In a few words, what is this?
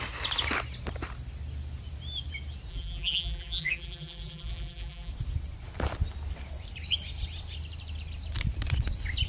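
paper envelope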